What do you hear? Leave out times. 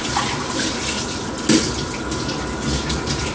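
Water running from a kitchen tap.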